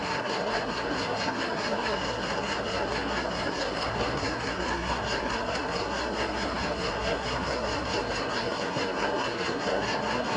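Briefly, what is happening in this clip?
Steady mechanical hum with an even hiss, unchanging in level, like a motor running.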